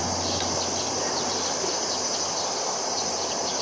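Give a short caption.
Insects chirping in a fast, even pulse over a steady low hum.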